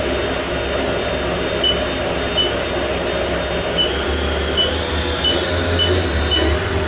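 Haas VF-9/40 vertical CNC machining centre running with a steady low hum, while about eight short, high, evenly pitched beeps sound at uneven intervals, like keys being pressed on the machine's control panel. Near the end a thin, steady high whine comes in and rises slightly in pitch.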